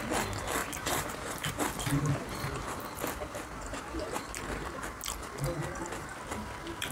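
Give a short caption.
A person eating by hand: chewing and crunching fried papad, with irregular sharp clicks and crackles as fingers mix rice on a steel plate.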